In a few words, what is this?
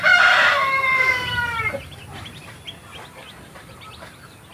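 rooster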